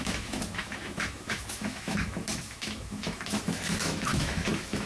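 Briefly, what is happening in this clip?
Resin ball-jointed doll being handled and bent into a kneeling pose on a tabletop: its hard parts click and knock against each other and the table.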